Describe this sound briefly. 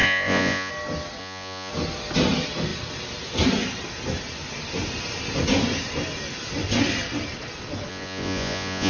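Small 4-4-0 steam locomotive sounding two whistle blasts.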